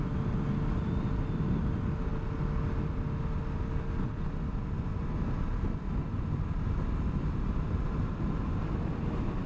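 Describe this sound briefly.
Steady wind noise over the microphone of a moving motorcycle, with the Kawasaki Ninja 650's parallel-twin engine running underneath.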